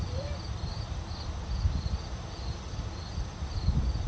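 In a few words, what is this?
cricket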